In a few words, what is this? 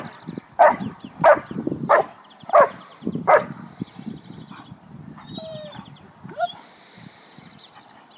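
dog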